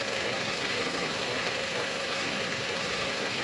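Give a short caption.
Nissan Rogue engine idling steadily, heard up close under the open hood.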